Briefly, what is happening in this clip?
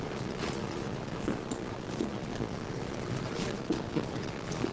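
Cardboard jigsaw puzzle pieces handled by a small child on a wooden floor.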